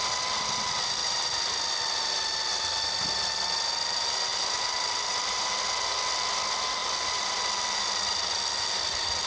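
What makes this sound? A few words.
RC car motor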